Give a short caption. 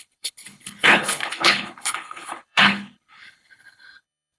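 Tarot cards being shuffled or handled by hand: a run of quick papery clattering bursts.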